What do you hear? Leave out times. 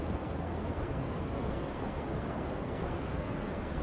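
Ocean surf breaking and washing close by, a steady rushing noise without a clear wave-by-wave rhythm.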